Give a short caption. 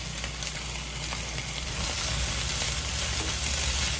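Food sizzling and crackling in a hot frying pan.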